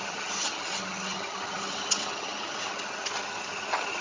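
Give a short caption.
Hydraulic pump and valves of a 1:12-scale radio-controlled excavator running steadily, a hiss with a high whine in it, as the arm digs soil and lifts a loaded bucket.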